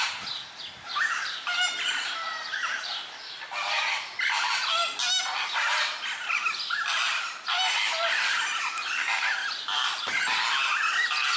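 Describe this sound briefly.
A flock of greater flamingos calling, with many goose-like honks overlapping continuously.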